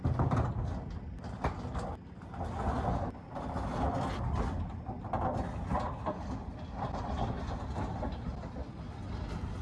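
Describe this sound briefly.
A heavy machine's engine working under load while a steel shipping container is dragged across round posts over gravel, with irregular knocks and creaks from the container and posts.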